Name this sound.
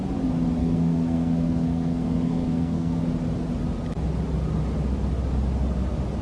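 vehicle engine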